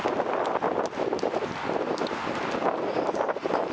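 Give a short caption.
Busy city street noise with wind buffeting the camera microphone: a dense, uneven rush dotted with many small clicks and knocks.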